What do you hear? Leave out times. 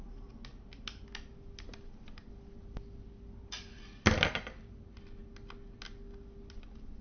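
Small plastic and metal clicks and taps as a precision screwdriver is taken from its plastic case and used to undo the screws holding the driver in an AKG K702 ear cup.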